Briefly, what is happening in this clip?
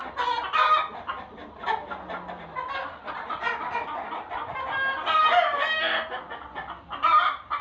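A flock of hens clucking and cackling continuously.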